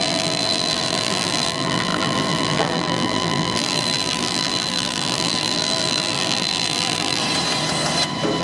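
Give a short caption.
CNC jigsaw's reciprocating blade sawing curved furniture-frame parts out of chipboard, over the steady running of the machine with a constant high whine. The sound shifts abruptly a few times.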